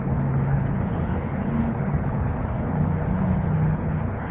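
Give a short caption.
Steady, uneven low rumble of background noise.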